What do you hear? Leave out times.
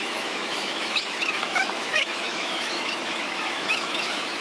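Busy food-court hubbub: a steady din of the crowded hall with many short, high squeaks scattered through it.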